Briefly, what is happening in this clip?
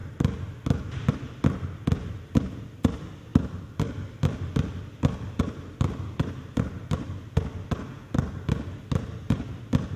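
Two basketballs dribbled on a hardwood gym floor.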